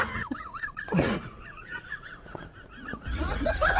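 Repeated high-pitched, wavering squeaky animal calls, many short ones in quick succession. A louder, harsher call comes about a second in, and a few rising calls come near the end.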